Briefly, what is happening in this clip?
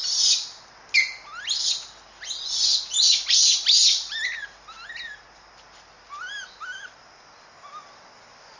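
Japanese macaques screaming close up in loud, harsh bursts.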